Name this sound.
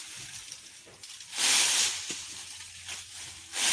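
dry leaves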